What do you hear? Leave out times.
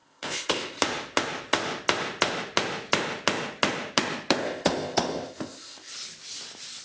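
Mallet blows driving a chisel into a pine workbench top to chop out a recess, in short bursts of several sharp knocks.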